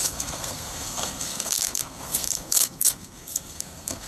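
Hook-and-loop wrist strap on a padded lacrosse glove being pulled open: several short, sharp rips about one and a half to two and a half seconds in, with softer rustling of the glove around them.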